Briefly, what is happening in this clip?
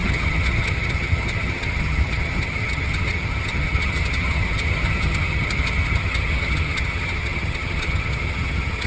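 Hand-pulled beach sand cart rolling over sand.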